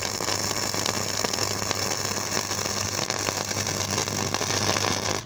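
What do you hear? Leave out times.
Scattered clicks and knocks for the first two-thirds.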